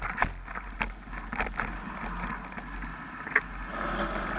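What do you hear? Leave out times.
Mountain bike descending a rocky dirt trail at speed, heard from a camera mounted on the bike: a continuous rushing of wind and knobby tyres on dirt and gravel, with frequent sharp knocks and rattles as the bike bounces over stones and roots.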